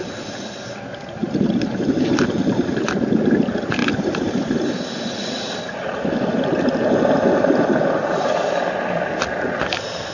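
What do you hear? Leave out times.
Scuba diver breathing through a regulator underwater: a short hiss on each inhale.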